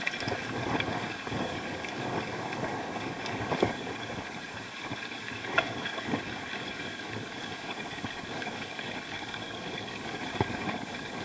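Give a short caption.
Ride noise of a bike on a rough road, picked up by a mounted action camera: a steady rush of wind and road noise with frequent short knocks and rattles as the bike goes over bumps.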